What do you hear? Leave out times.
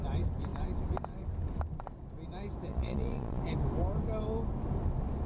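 Steady low road and engine rumble heard inside a vehicle cabin at highway speed.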